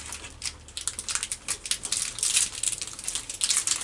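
Take 5 candy bar wrapper crinkling as it is handled and opened, a dense run of small crackles.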